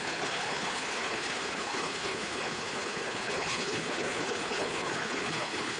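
Grain hopper wagons rolling past on steel wheels over the rails. A steady rolling noise, with a few sharper knocks about halfway through.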